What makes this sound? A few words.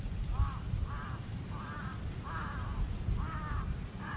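crow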